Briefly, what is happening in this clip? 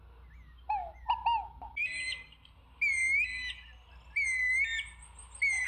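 Songbirds singing in bursts of clear whistled phrases and fast trills.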